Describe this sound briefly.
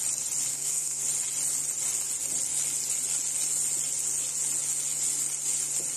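Chopped onions and green chillies sizzling steadily in hot oil in a nonstick pan, stirred now and then with a silicone spatula.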